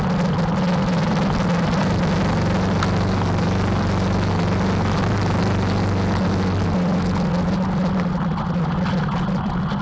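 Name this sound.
motorcycle engine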